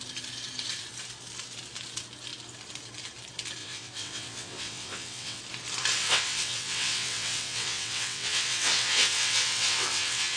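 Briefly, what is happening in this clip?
Food sizzling in a frying pan on a gas stove as it is stirred with a spoon, over a low steady hum.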